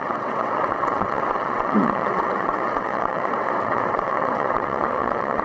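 Audience applauding steadily throughout, with a short voice call about one and a half seconds in.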